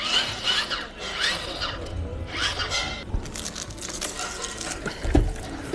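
MaxxFan roof vent's lid mechanism being opened to its widest, giving a run of short rising squeals, followed by a knock about five seconds in.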